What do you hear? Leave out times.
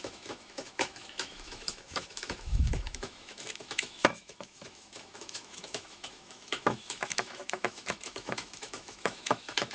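Irregular clicking and tapping of a plastic FURminator deshedding brush handled against a wooden tabletop while cat hair is cleared from it.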